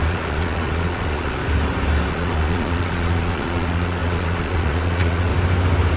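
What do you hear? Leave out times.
A steady low mechanical hum, even in pitch throughout.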